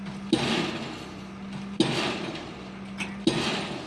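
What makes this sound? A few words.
pile hammer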